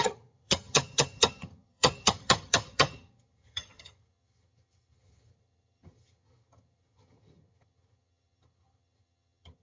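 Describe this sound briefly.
Metal scraper rasping ash and burnt pellet residue out of a pellet stove's burn pot in several long strokes.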